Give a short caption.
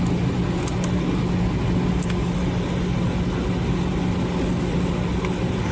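Steady cabin noise inside an Airbus A319 taxiing after landing, its jet engines running at idle: a constant low hum over an even rush of air and engine noise.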